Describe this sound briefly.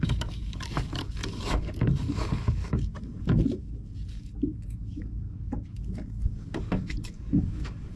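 Handling noise of fishing tackle and plastic gear on a small boat: scattered clicks and knocks over a low steady hum.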